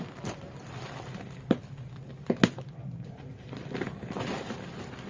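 Plastic parcel wrapping crinkling as it is handled and cut open with scissors, with a few sharp clicks in the first three seconds.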